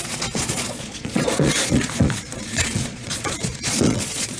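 Packaging being torn open and crinkled by hand: a few short, irregular tearing and crinkling sounds.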